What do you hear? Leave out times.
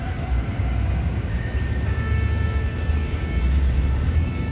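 Vehicle horns sounding long steady toots, several overlapping, over a heavy low traffic rumble.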